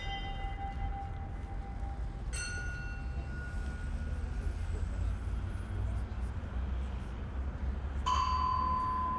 live in the square Łódź, Poland
Binaural recording of site-specific performance in the tunnels below this square, made at the end of the 'Urban Sound Ecology' workshop organized by the Muzeum Sztuki of Lodz Poland. Speakers were placed in the square for the public to listen.